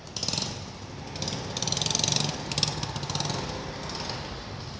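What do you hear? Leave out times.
Small motor scooter engine running at low speed while the scooter is manoeuvred, with a steady low rumble and several bursts of high hissing noise.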